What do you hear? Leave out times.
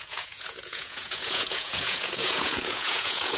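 Thin plastic bags of round diamond-painting drills crinkling as the strip of bags is handled. A few faint crackles come first.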